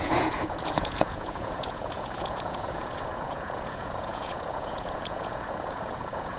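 Water splashing and a few sharp knocks in the first second or so as a paddler gets to his feet on a stand-up paddleboard, then a steady hiss.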